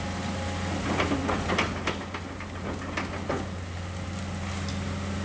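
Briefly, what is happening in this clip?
John Deere 450C LC excavator's diesel engine running steadily.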